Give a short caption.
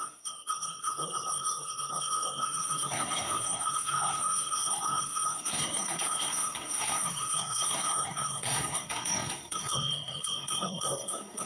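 Small metal bell on a goat's collar clinking and ringing repeatedly as the goat moves its head, with several sharp strikes of the clapper.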